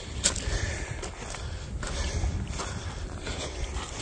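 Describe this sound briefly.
Footsteps scrambling up a loose gravel slope: irregular crunches of shoes on stones.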